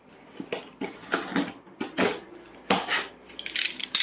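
Box cutter slicing the packing tape on a cardboard box: a series of short, irregular scrapes and clicks of blade, tape and cardboard.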